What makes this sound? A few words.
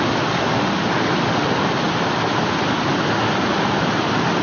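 ambient noise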